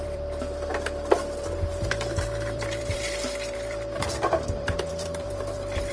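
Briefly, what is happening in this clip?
Scattered light knocks and clicks of groceries and containers being handled and set down, over a steady hum.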